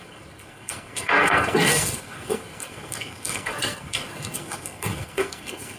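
Close-up eating noises: mouth chewing and smacking, with small clicks of fingers working rice against metal plates. Two louder mouth noises come about one and one and a half seconds in, and a shorter one near the end.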